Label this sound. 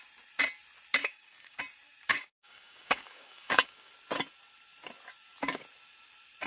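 chopping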